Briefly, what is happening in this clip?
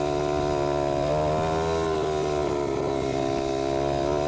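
Kawasaki KLX300R dirt bike's single-cylinder four-stroke engine running while ridden, its pitch rising and falling with the throttle.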